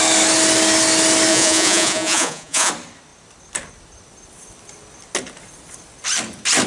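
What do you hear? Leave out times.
Cordless drill driving screws into wooden framing boards in many short bursts.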